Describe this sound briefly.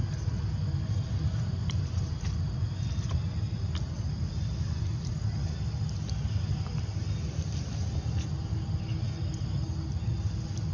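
Outdoor ambience: a steady high insect drone over a low rumble, with scattered short clicks and snaps.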